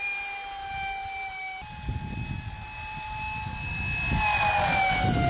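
Electric ducted fan (out of a Phase 3 F-16) on an RC-converted foam glider, whining in flight. The whine rises slightly in pitch at the start and holds steady, then grows louder and drops in pitch near the end. A low rumble comes in from about one and a half seconds in.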